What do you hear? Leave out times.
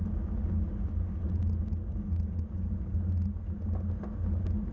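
Steady low rumble of wind rushing over the microphone and tyre noise from a road racing bicycle riding at speed in a pack.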